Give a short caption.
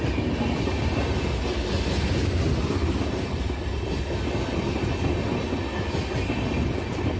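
An express train of LHB coaches, hauled by a WAP7 electric locomotive, passes close by on the track: a steady rumble and clatter of wheels on rail with some wheel squeal.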